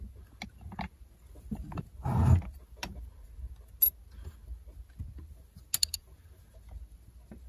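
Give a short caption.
Small metal parts of a hand drill clicking and tapping against each other as they are fitted onto the gear housing by hand.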